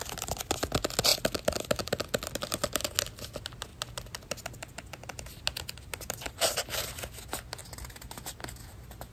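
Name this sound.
fingernail tapping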